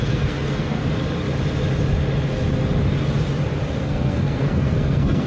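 Kubota DC95 diesel engine on a tracked rotary tiller, running steadily under load as the tiller works through wet rice-field mud. It makes an even, low drone.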